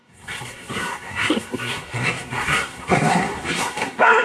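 Dogs at play, yipping and whining in excitement amid rough, scuffling commotion, with a louder pitched cry a little after four seconds in.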